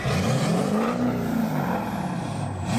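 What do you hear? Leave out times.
LBZ Duramax 6.6-litre V8 turbo diesel of a 2006 Chevrolet Silverado, heard through a 5-inch straight-pipe exhaust.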